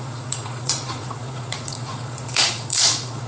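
A few short clicks and cracks of crab shell and a metal fork as crab meat is picked out by hand: two faint ones about half a second in and two louder ones near the end, over a steady low electrical hum.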